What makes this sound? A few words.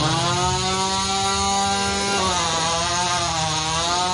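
motorcycle horn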